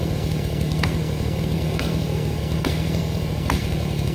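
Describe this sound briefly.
A chainsaw idling steadily.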